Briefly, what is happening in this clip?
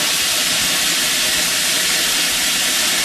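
GWR Modified Hall 4-6-0 No. 6960 Raveningham Hall standing in steam, hissing steadily.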